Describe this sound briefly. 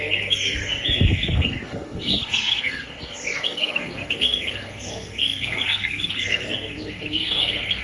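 Many caged red-whiskered bulbuls singing and chirping at once in a dense, overlapping chatter.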